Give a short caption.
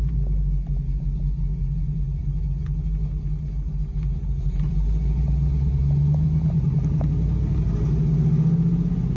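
1970 Dodge Challenger R/T's V8 engine heard from inside the cabin while driving, running loud and steady under load.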